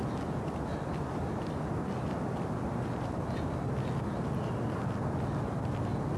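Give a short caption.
Steady outdoor background noise: a low rumble with a hiss over it, with no distinct sounds standing out.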